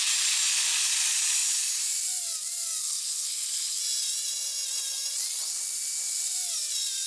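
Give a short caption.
Angle grinder with a thin cutoff wheel cutting through a steel ratchet, the motor's whine bending up and down as the wheel bites.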